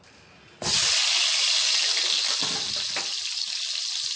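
Small masala-stuffed brinjals tipped into hot oil in a kadhai. A loud sizzle breaks out suddenly about a second in and carries on steadily as they start to fry.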